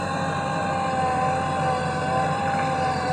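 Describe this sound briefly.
JCB 3DX backhoe loader's diesel engine running steadily while the machine works, with a steady whine over it that wavers slightly in pitch.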